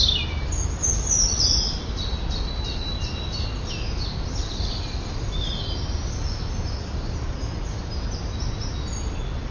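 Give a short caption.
Songbirds singing faintly.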